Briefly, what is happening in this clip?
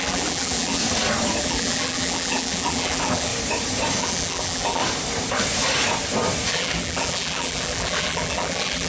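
LMS Royal Scot class three-cylinder 4-6-0 steam locomotive pulling away with a train. It starts with a steady hiss of steam from the open cylinder drain cocks.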